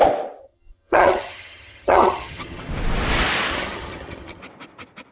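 Three dog barks about a second apart, each sharp and quickly dying away, played as a sound logo. After them comes a swelling rush and a quick run of ticks that fade out.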